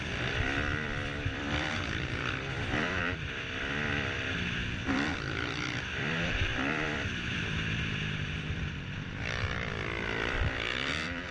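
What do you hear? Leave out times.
KTM 250 dirt bike engine heard from the rider's helmet camera, revving hard and falling back again and again through gear changes and over jumps. Wind rushes over the microphone throughout.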